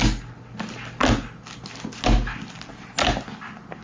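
White fluffy slime made with shaving foam, squished and pressed by fingertips, giving five short sharp pops about a second apart.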